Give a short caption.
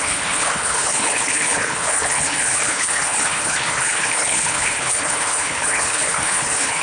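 Heavy rain falling on a house roof, with runoff pouring off the eaves in thick streams: a steady, dense hiss of water, full of small patters.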